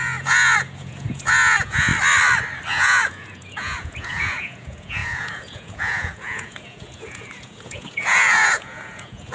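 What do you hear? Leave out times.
A flock of house crows cawing over and over, harsh calls overlapping in bunches with short gaps, as they squabble over food.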